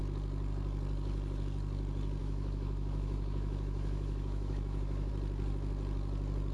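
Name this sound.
boat engine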